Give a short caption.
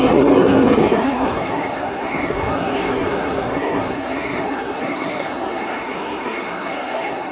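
Steady background traffic noise.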